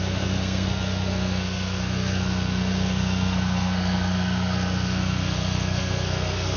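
Farm utility vehicle's engine running at a steady pace while driving, heard from the driver's seat: an even hum that holds one pitch throughout.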